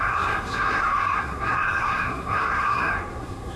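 A bird calling four times in a row: evenly spaced calls, each a little under a second long, slightly falling in pitch at the end.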